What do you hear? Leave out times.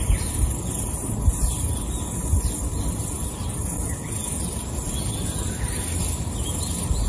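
Steady, high-pitched insect trilling, with faint bird chirps now and then and a few low thumps.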